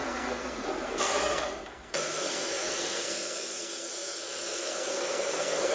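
A steady, loud hiss from the cooking stove and the pots boiling on it. It fades briefly about one and a half seconds in, then comes back suddenly and stronger.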